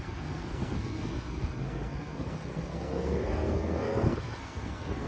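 Sea waves washing on a shore, with wind buffeting the microphone as a low rumble. A short pitched hum rises over it about three seconds in.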